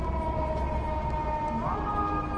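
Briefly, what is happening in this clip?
Emergency vehicle siren.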